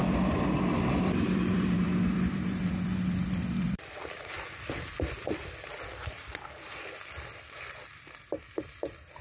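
Curry paste frying faintly in a steel wok over a wood fire, with several sharp taps of a spoon and a wooden spatula against a glass jar and the wok. Before that, a steady low hum cuts off suddenly about three and a half seconds in.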